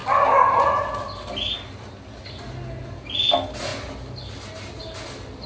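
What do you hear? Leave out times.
Caged canaries bathing and fluttering in a clip-on plastic bath, with short chirps.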